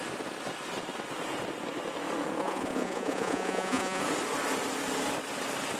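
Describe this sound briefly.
Trail-style motorcycles riding at speed, their engines running loud under a continuous rush of road and wind noise.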